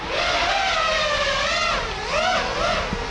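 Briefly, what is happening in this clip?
Whine of an FPV quadcopter's brushless motors and propellers, its pitch rising and falling quickly with throttle changes as the drone manoeuvres.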